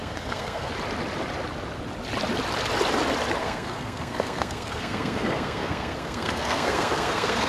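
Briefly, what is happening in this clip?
Ocean surf: waves washing in and receding.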